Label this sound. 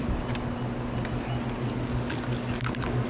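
dam outflow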